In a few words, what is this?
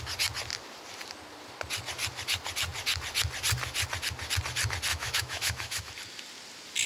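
knife on wood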